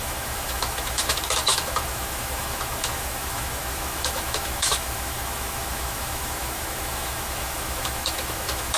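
Computer keyboard typing: irregular keystrokes, a few at a time, over a steady low hum.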